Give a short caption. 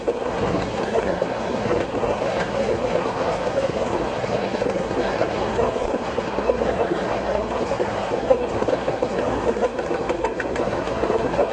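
CN manifest freight train's covered hopper cars rolling past, a loud, steady noise of wheels on rail.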